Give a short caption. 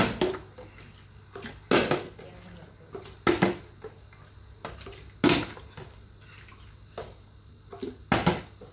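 Small plastic water bottle, partly filled with water, repeatedly flipped and landing on a tiled floor.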